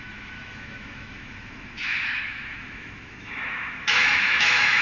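Metal scraping and rubbing from the door locking mechanism of a large horizontal autoclave as its spoked handwheel is turned clockwise to lock the door. It comes in surges with sudden starts, about two seconds in, again more softly a little later, and loudest from about four seconds on.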